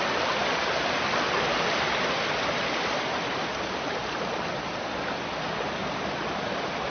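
Spring meltwater rushing steadily through a pond's overflow spillway, easing a little in the second half.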